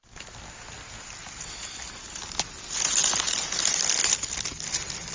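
Dry fallen leaves on a forest floor rustling and crackling, with a louder stretch of dense crackling lasting about a second past the middle. The sound cuts out completely for a moment near the start.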